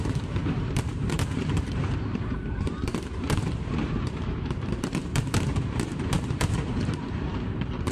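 Aerial fireworks display: shells bursting overhead in a quick, irregular string of sharp bangs over a continuous low rumble.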